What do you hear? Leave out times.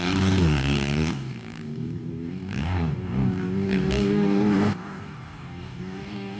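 Motocross dirt bike engine revving hard as it is ridden around a dirt track, its pitch climbing and dropping again and again as the rider accelerates, shifts and backs off for corners.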